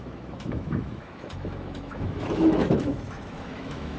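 A Peugeot SUV rolling slowly onto a wooden ferry deck: its engine running low at crawling speed, with scattered knocks from the tyres over the ramp and boards. The sound swells to its loudest about two and a half seconds in.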